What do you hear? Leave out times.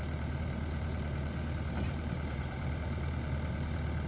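Compact track loader's diesel engine idling steadily, with a few faint clicks.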